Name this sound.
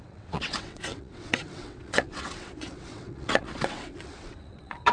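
knife chopping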